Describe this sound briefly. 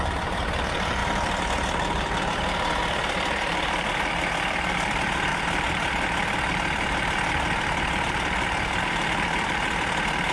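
Diesel engine of a Prevost coach motorhome starting up and settling into a steady idle.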